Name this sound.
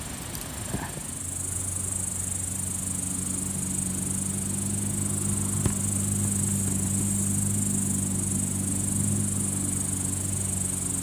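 insects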